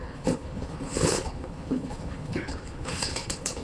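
A short, quiet slurp of tea from a ceramic spoon about a second in, the taster drawing air in with the liquid, followed by a few faint light clicks near the end.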